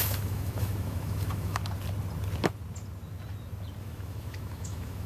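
Footsteps on dry grass and pine needles: a few irregular crunching steps, the sharpest about two and a half seconds in, over a steady low hum.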